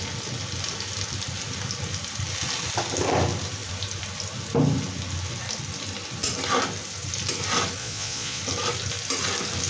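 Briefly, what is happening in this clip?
Diced vegetable pieces frying in oil in a kadhai, a steady sizzling hiss.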